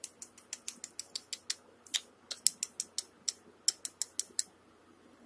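A quick, slightly uneven series of sharp little clicks, about five or six a second, stopping a little over a second before the end.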